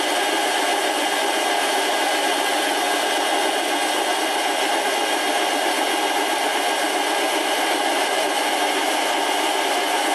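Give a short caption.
Small metal lathe running under power while a turning tool cuts a steel Morse-taper blank: a steady whine from the motor and gear drive over the hiss of the cut.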